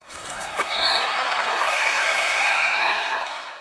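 Basketball court noise: a steady wash of noise with one sharp thump about a second in and a few brief high squeaks, fading out at the end.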